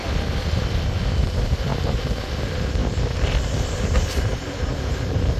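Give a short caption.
Wind buffeting the microphone with tyre and road noise while riding along an asphalt road at speed: a steady, rumbling rush.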